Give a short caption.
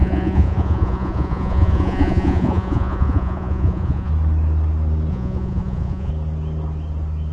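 An engine running steadily in a low drone, with birds chirping.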